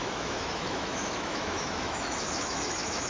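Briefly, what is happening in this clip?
Shallow river running steadily over a stony bed, a constant rushing of water.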